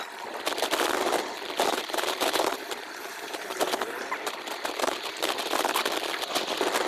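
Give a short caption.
Sped-up bicycle-ride sound: a hiss broken by a fast, irregular patter of sharp clicks and crackles from the moving bike and its camera, with nothing low in pitch.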